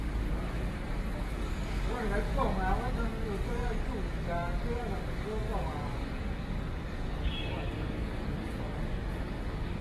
Taipei, Taiwan - The entrance to the MRT station